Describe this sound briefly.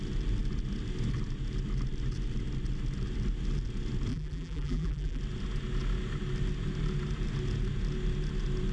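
Light aircraft engine and propeller of a homebuilt Volksplane VP-2 running steadily at takeoff power, heard from inside the cockpit, as the ski-equipped plane takes off from snow and climbs out.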